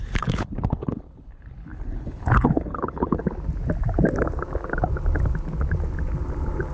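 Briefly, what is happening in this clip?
Water gurgling and sloshing around a camera held underwater, heard muffled through the housing. A steady hum and many small clicks run underneath.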